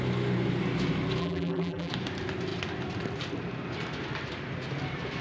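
A steady low mechanical hum, like a motor running, with scattered light clicks and taps over it.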